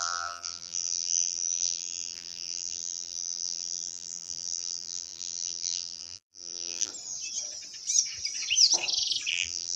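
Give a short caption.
A steady high insect drone.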